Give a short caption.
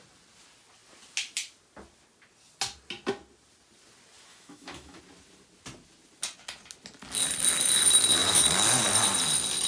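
Scattered clicks and knocks of someone moving about and handling things.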